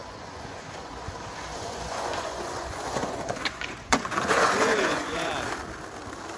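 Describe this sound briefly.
Skateboard wheels rolling over rough asphalt, a continuous gritty rumble.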